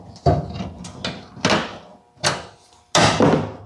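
Woven stainless steel mesh popping and snapping as it is pressed by hand into the grille surround: about six sharp pops, the loudest two about three seconds in.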